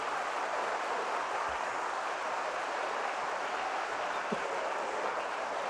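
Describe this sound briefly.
Live studio audience applauding steadily.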